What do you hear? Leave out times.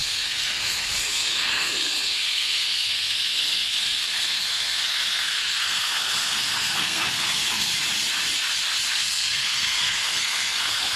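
Compressed-air blow gun hissing steadily as its jet is played over damp floor carpet to blow it dry.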